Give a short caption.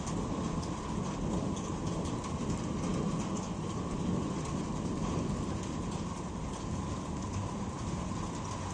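Steady rain.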